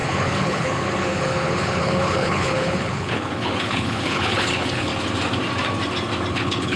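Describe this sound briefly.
Cat 324E hydraulic excavator working: its diesel engine runs steadily under a wavering high whine.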